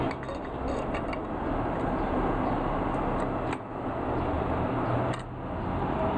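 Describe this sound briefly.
Metal parts of an IZh-27 double-barrel shotgun being handled and fitted together: scattered clicks and knocks.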